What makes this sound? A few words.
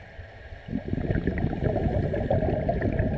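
scuba bubbles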